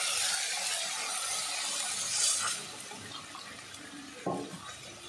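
Water poured into a hot steel kadai of sautéed chicken masala: a steady rushing pour that stops about two and a half seconds in, leaving a quieter hiss from the pan.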